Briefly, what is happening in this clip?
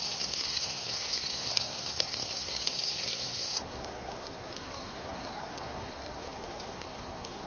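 Pork chop sizzling on a griddle plate over a portable butane stove, a loud hiss with fine crackles.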